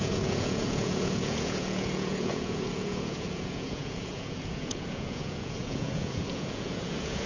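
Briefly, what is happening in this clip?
Street traffic.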